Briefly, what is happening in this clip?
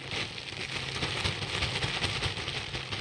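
Clear plastic bags and cellophane-wrapped bundles crinkling and rustling as they are handled, in long stretches broken by short pauses. A faint steady low hum sits underneath at times.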